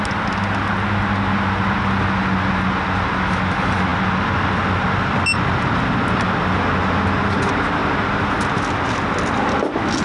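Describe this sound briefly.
Torque wrench on a truck's brake caliper bolts.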